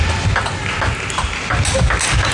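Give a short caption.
Table tennis rally.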